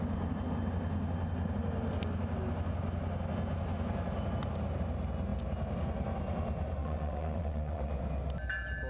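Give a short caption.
NJ Transit PL42AC diesel locomotive approaching and passing close by, its engine running with a deep steady drone.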